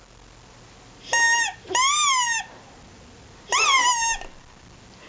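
Small plastic toy horn blown by a toddler: three short toots of about half a second each, the second and third bending up and then down in pitch.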